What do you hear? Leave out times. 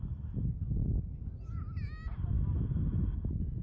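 Heavy low rumbling on the microphone throughout, with birds honking.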